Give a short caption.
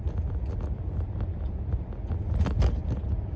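Steady low rumble inside a car, with scattered clicks and knocks as the handheld phone is moved.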